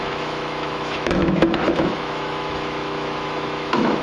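Hollow knocks and clatters of a black plastic snowmobile panel being handled and set down on the sled: a cluster about one and a half seconds in and one sharp knock near the end. A steady machine hum runs underneath.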